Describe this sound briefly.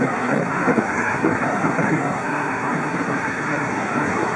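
Boeing 747-400 freighter's four jet engines at takeoff power during the takeoff roll, heard as a steady rushing roar.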